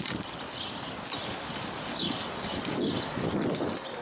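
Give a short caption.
Footsteps of someone walking on pavement, with wind rumbling on the microphone and birds chirping with short, falling calls.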